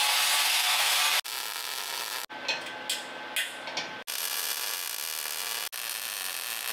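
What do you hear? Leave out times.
Angle grinder grinding on a steel truck frame rail, in loud steady stretches cut short by edits.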